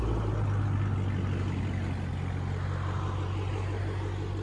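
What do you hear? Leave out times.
Dodge Challenger Hellcat's supercharged 6.2-litre Hemi V8 idling loud through an aftermarket exhaust.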